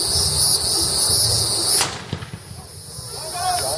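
A single black-powder cannon shot about two seconds in, a short sharp crack that the camera records much quieter than it really was. Right after it the background buzz and voices drop away and slowly come back.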